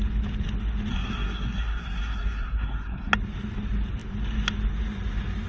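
2020 Mitsubishi Outlander Sport driving slowly through a slalom, heard from behind at the hitch: a steady low engine and tyre rumble. Two short clicks come about three seconds in and again a little over a second later.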